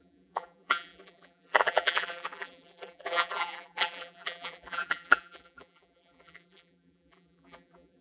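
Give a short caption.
Handling noise from a plastic-cased mini LCD projector being turned over in the hands.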